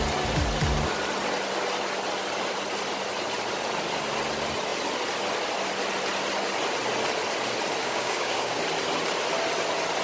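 Steady rain falling: a loud, even hiss.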